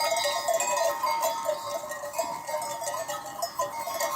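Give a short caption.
Bells worn by a grazing flock of sheep, many ringing at once in a continuous jangle.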